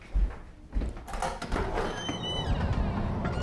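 Footsteps on a hardwood floor, then a house door opening with a sharp click about halfway through. After it, outdoor air with birds chirping.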